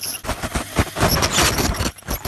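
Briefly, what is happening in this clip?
Ultrasonic dental scaler giving a high, steady whine, with irregular scraping clicks as its tip chips tartar off a dog's teeth.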